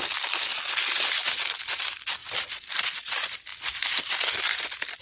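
Parcel packaging crinkling and tearing as it is cut and pulled open with scissors: a dense, irregular run of crackles and rustles.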